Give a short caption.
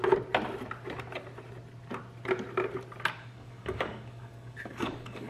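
Irregular clusters of knocks, clicks and rattles from a metal-cased engine control module and its bracket being handled and fitted against the plastic airbox, with a steady low hum underneath.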